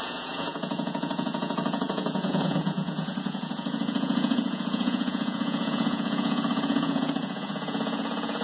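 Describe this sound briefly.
Electric jigsaw cutting a notch into plywood.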